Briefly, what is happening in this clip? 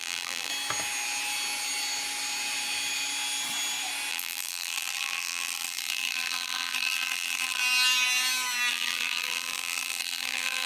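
Dremel rotary tool running with a steady high whine, its bit grinding and contouring the edge of a Kydex sheath.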